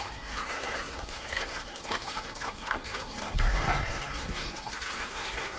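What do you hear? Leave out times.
Lemon juice dripping and trickling from a hand-held lever lemon squeezer into a small metal jigger as a lemon half is pressed, with a few faint clicks.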